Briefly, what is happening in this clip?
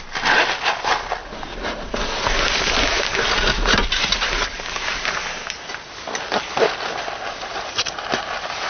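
Rustling of a fabric pouch and small clinks as camp gear is unpacked on a metal tailgate table.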